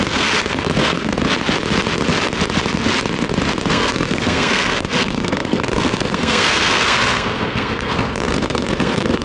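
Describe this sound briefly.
A fireworks display going off in a dense, continuous barrage of aerial shells, with many rapid bangs and crackling throughout.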